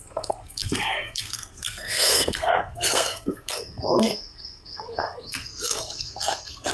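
Close-miked wet eating sounds: fingers squishing and mixing rice and curry, then chewing and lip smacking, with many small wet clicks.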